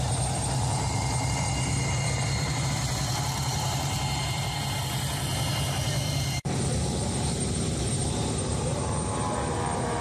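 Propeller aircraft engines droning steadily: a low hum with thin steady whines above it. The sound drops out for an instant about six and a half seconds in.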